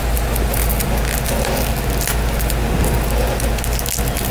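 Clear plastic shrink-wrap being picked at and peeled off a cardboard card box by hand: scattered faint crinkles and crackles, with a few sharper clicks.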